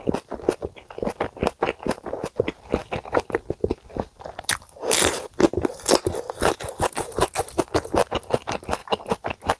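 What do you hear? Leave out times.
Close-miked chewing of a leafy-green ssam wrap of spicy stir-fried chicken.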